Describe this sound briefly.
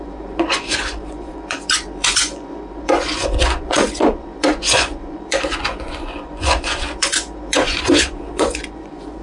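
Two steel spatulas chopping and scraping chocolate lentils into ice cream mix on the frozen stainless steel plate of a roll ice cream machine, with sharp metal taps and scrapes.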